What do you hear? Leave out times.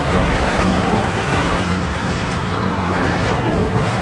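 Jet ski engine running steadily under way, with water rushing along the hull and wind buffeting the microphone.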